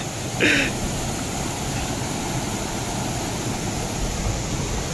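River water rushing over rocky rapids, a steady noise.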